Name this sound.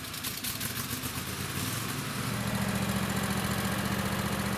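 lawn tractor engine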